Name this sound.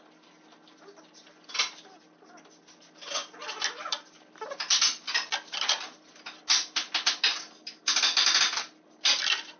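power tools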